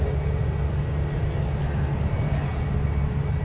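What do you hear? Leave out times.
Airbus A320 jet engines running at low power, a steady loud rumble with a whine.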